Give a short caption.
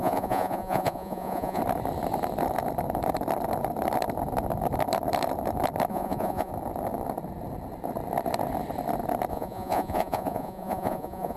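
Steady rush of wind over a bike-mounted camera's microphone, mixed with the hiss of tyres on a wet road, as a road bike is ridden at speed. Small knocks from the bike and mount come through often.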